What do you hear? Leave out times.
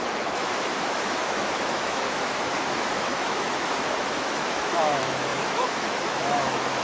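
Steady rushing of a nearby stream.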